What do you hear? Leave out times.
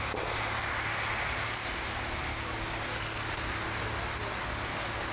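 A few sharp clicks from handling a surfcasting rod and spinning reel while the line is worked through the rod guides.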